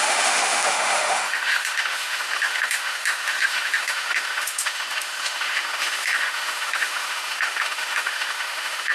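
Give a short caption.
Beaten egg sizzling in a rectangular tamagoyaki pan, with frequent light taps of wooden chopsticks and a spatula against the pan as the omelette is rolled.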